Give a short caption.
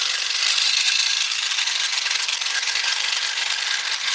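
Small live-steam garden-railway locomotive with a vertical boiler, running with a steady hiss of steam and a light metallic rattle from its running gear.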